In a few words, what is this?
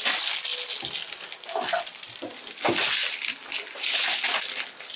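plastic gloves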